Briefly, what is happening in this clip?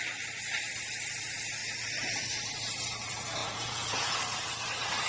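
Drum wood chipper running: a steady, loud mechanical rush from its drum and drive.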